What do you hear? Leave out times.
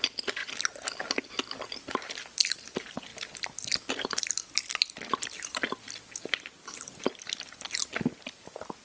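Close-miked eating sounds of crispy fried food (chicken nuggets and fries): bites and chewing with dense, irregular crunching and crackling.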